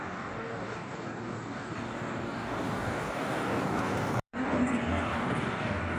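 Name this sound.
traffic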